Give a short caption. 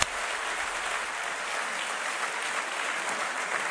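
Audience applauding.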